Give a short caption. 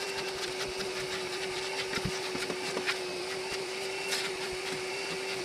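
Wet/dry shop vacuum running steadily with a constant whine and rushing hiss, with scattered clicks and rattles as it picks up debris.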